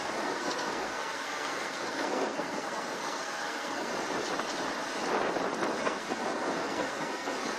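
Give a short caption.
Jet engine noise from B-52 Stratofortress bombers on the ground.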